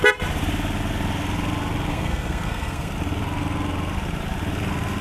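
Underbone motorcycle engine running steadily as the bike is ridden, heard from the rider's seat with road and wind noise. A few short knocks come right at the start.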